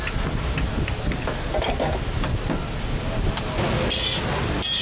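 Scallion pancakes frying on a hot griddle: sizzling with frequent clicks and clatter of cooking utensils over a steady low rumble, and two louder bursts of hissing near the end.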